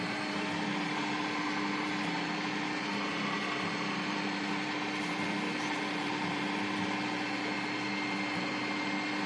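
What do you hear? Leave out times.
Electric stand mixer running steadily at speed 4, its whisk beating egg whites in a metal bowl.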